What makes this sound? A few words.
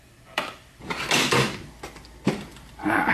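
phone alarm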